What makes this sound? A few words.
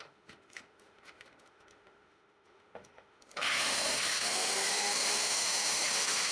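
electric drill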